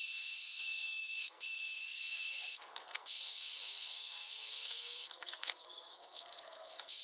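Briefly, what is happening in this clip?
Wire wheel on a drill scrubbing surface rust off a cast-iron small-block Ford cylinder head: a steady high scratchy hiss with a faint motor whine, cut off briefly about a dozen times as the trigger is let go and squeezed again.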